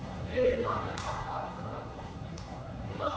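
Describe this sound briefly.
A sepak takraw ball being kicked during a rally.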